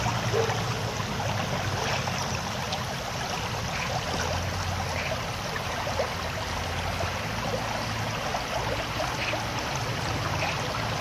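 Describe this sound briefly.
Shallow river water flowing over stones.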